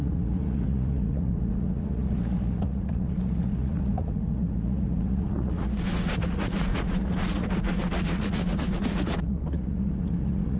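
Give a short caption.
Jet ski engine running steadily under way, with water and wind rushing past.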